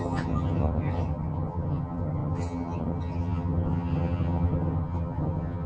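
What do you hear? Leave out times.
Ballfield ambience.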